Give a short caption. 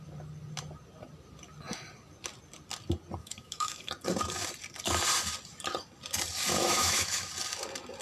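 Close-miked chewing of dry roasted rice.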